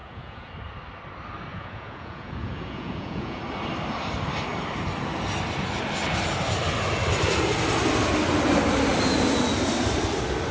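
Twin-engine narrow-body jet airliner on final approach, gear down, passing low overhead: its engine noise builds steadily to a peak, then the pitch of its whine falls as it goes over.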